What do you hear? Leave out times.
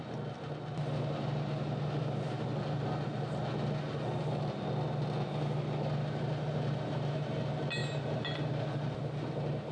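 Steady low machine hum from the shop.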